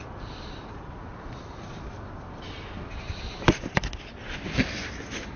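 Wind on the camera's microphone, a steady low rumble, with a few sharp knocks and rubbing about two-thirds through as the handheld camera is handled against clothing.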